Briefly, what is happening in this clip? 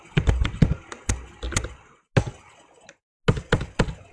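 Typing on a computer keyboard.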